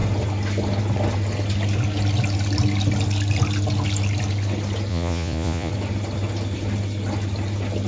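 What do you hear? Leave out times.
Bosch WFCX 2460 front-loading washing machine mid-wash: the drum turns, sloshing water in uneven surges with a motor hum underneath.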